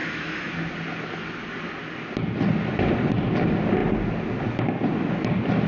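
Distant fireworks salute: after a steady hiss, a sharp bang about two and a half seconds in, then several more bangs with crackling over the next few seconds as the shells burst.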